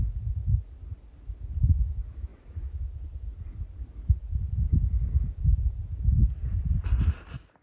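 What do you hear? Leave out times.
Wind buffeting the phone microphone in irregular low gusts.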